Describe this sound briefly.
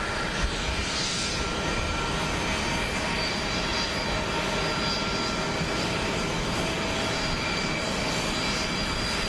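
Boeing 777-300's twin turbofan engines running at takeoff power through the takeoff roll and climb-out: a loud, steady rush of jet noise with several steady whining tones on top.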